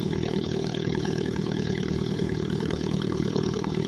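An old tractor's engine running at a steady speed as the tractor drives along, heard from the driver's seat: an even drone with no change in pitch.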